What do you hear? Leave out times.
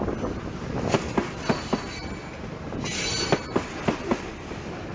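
Loaded railroad tank cars rolling past at close range.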